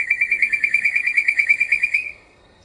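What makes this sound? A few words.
bird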